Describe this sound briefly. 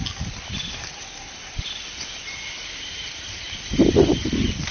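Rural field ambience.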